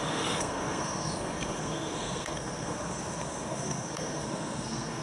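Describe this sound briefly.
Boeing 787-8 airliner passing overhead on descent: a steady jet rumble with a low drone that slowly fades.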